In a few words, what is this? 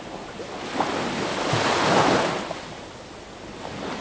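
sea waves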